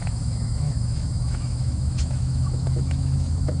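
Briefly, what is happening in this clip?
Goats browsing leaves from cut branches: a few faint clicks of leaves being pulled and chewed over a steady low rumble.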